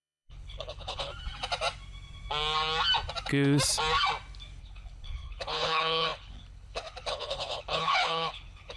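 Domestic geese honking: runs of repeated calls with short pauses between them.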